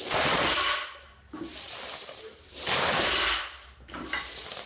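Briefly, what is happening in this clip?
Steel lifting chains hanging from a loaded barbell rattling and clinking through six deadlift reps.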